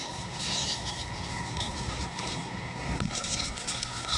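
Light rubbing and scratching as a balsa wood hatch is handled, with one sharp click about three seconds in.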